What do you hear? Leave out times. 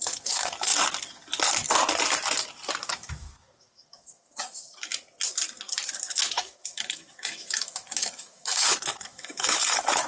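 Baseball card pack wrapper crinkling as it is torn open, and stiff 2020 Topps Heritage cards rustling and clicking as they are shuffled through by hand. The sound comes in irregular bursts with two short pauses.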